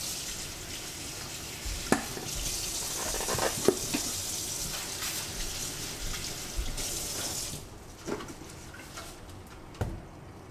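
Steady hiss from the gas burner and the boiling pot of broth, cutting off suddenly about seven and a half seconds in. Scattered clinks and knocks of a seasoning shaker and utensils against the aluminium stockpot.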